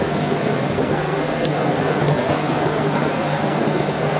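Steady machine hum and hiss: a constant low hum under an even hiss, with a few faint ticks.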